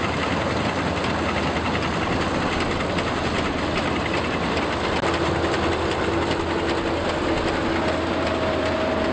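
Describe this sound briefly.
Cheetah 100 compact rice combine harvester running steadily while cutting and threshing rice: a dense, even engine and machinery clatter with a faint hum that shifts slightly in pitch.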